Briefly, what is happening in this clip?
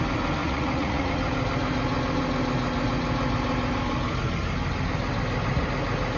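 New Holland T7.270 tractor's six-cylinder diesel engine idling steadily, heard from inside the cab.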